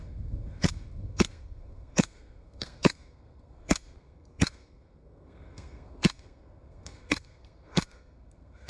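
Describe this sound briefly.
Airsoft pistols firing single shots.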